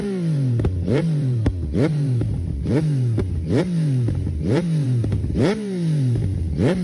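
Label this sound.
motorcycle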